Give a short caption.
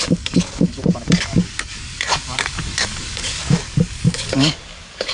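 Metal spatula scraping and stirring minced fish in a metal wok as it fries and sizzles.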